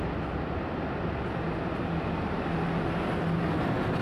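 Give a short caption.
Street traffic.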